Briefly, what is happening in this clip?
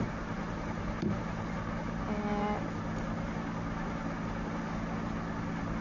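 A steady low hum with a few sharp computer-mouse clicks.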